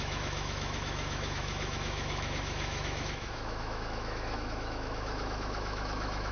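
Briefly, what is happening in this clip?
Tractor engine running steadily under light load while towing a bale loader across a hayfield.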